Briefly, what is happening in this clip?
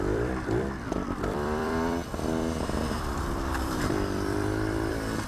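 Two-stroke trials motorcycle engine being ridden, revving up and dropping back in repeated quick throttle blips.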